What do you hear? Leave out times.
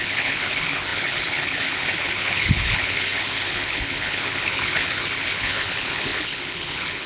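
Thin slices of Spanish Serrano ham frying in a nonstick pan, a steady sizzle.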